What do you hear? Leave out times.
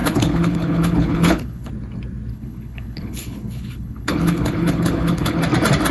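Longarm quilting machine stitching, its needle going in a rapid even rhythm over a steady hum.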